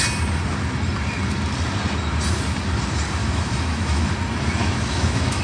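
Freight train of covered hopper cars rolling past, a steady low rumble of wheels on rail. A loud hiss dies away in the first moment.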